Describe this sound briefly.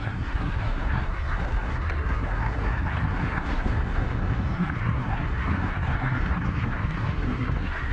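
Wind buffeting the microphone of a camera on a moving bicycle, a steady rumble, with the tyres rolling over a gravel track.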